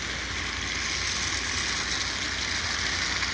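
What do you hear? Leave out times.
Several battery-powered Trackmaster toy train engines running on plastic track together, a steady whirring of small motors and gears.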